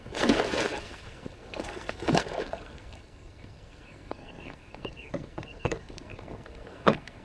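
Water splashing in short bursts as a hooked pike is fought at the surface and guided toward a landing net, followed by a few sharp clicks near the end.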